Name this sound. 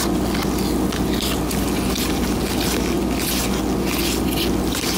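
trading cards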